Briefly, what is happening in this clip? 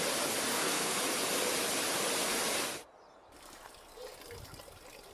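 Running water heard in several cuts.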